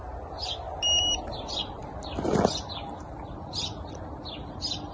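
Handheld FDX-B pet microchip scanner giving one short, steady beep about a second in, the signal that it has read the dog's implanted chip. Small birds chirp repeatedly throughout, and there is a brief knock of handling noise about two and a half seconds in.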